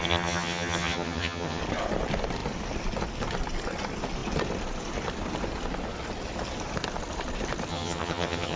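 Steady rushing wind and road noise from riding a touring bicycle, with scattered small clicks and rattles. A high steady tone cuts off about half a second in.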